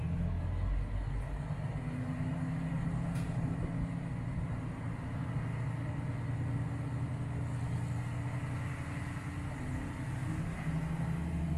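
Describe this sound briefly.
Diesel railcar running under power, heard from inside the passenger cabin.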